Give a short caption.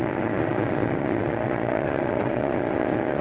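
ATV engine running steadily while riding at trail speed, its note drifting only slightly up and down.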